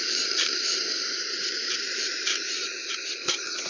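Rowenta steam iron hissing steam while it is pressed and slid over a wool pocket on the ironing board, with scattered short scrapes and knocks of the iron on the fabric.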